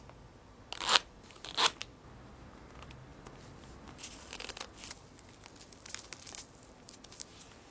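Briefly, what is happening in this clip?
Handling of a vinyl fashion doll and its costume.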